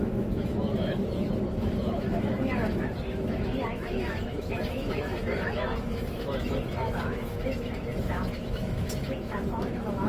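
Steady low rumble of an ATL SkyTrain automated people-mover car, a rubber-tyred Mitsubishi Crystal Mover, running along its elevated guideway, heard from inside the car. Voices chat quietly over it.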